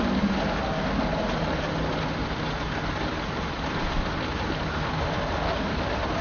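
Steady rain falling on a cockpit canopy, heard from inside as a continuous, even hiss.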